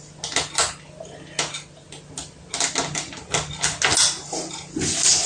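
Light, irregular clicks and taps from a small plastic toy train being pushed and pressed over rolled-out cookie dough on a silicone baking mat. A faint steady low hum runs underneath.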